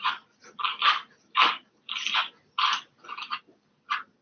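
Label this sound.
dog brush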